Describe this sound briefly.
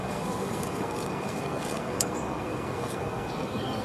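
Rooftop packaged air-conditioning unit running with a steady hum and fan whoosh.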